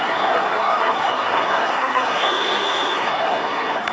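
Steady ballpark crowd noise: a full stadium of fans making a constant din as a pitch is about to be thrown.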